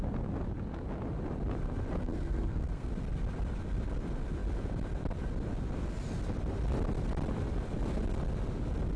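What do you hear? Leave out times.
Loud, steady wind buffeting on the microphone of a helmet-mounted camera on a moving motorcycle, with the motorcycle's running and road noise beneath it.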